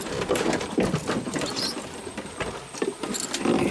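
Scattered light knocks and rattles as a freshly caught giant snakehead is handled and lifted in a small boat, a few sharp taps among quieter rustling.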